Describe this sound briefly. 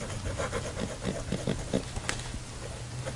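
Medium steel nib of a Wing Sung piston-fill fountain pen scratching across paper in a run of short writing strokes.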